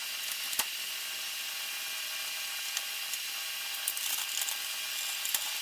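Steady machine hum and hiss with a few thin, constant tones, broken by a few faint sharp clicks from handling the copier's drum unit and covers.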